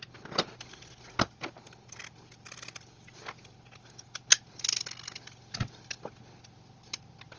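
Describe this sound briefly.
Hard plastic parts being handled and fitted together: scattered light clicks and taps with a few sharper snaps, as a 3D-printed ABS fuel-door and trunk release lever assembly is put back together.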